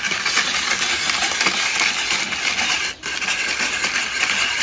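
Small plastic hand-cranked ice shaver grinding a block of ice as its handle is turned: a steady scraping noise, with a brief break about three seconds in.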